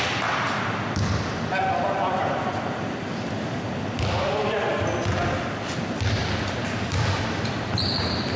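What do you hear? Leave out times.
Indoor basketball game: a basketball bouncing repeatedly on a wooden gym floor, with brief sneaker squeaks and players calling out, all echoing in the hall.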